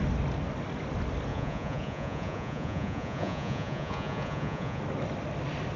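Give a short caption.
Steady rushing noise of a shallow stream running over its channel bed, with low wind rumble on the microphone.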